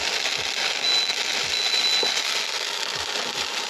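Oil and liquid sizzling and crackling in a steel wok heating on a portable induction cooktop. A faint high tone sounds briefly about a second in.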